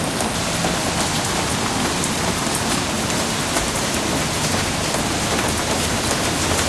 Soft Rain Ambience edlarez vsnr
ambience, rain, raining, soft, weather